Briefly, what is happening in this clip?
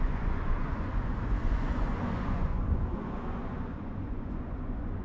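Street traffic: cars driving along the road, with a steady low rumble.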